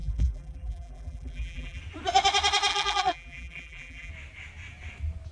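A goat bleating once: a loud, quavering call about a second long, a little after two seconds in.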